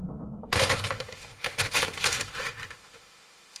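Plastic TV housing cracking and snapping as it is prised apart from the CRT chassis: one loud sharp crack just under a second in, then a quick run of smaller cracks and clicks.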